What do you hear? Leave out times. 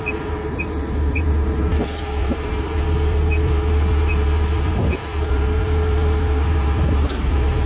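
Sumitomo HA45W asphalt finisher's diesel engine running steadily with a deep hum.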